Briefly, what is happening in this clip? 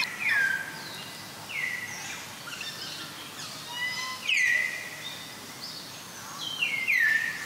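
Bird calls.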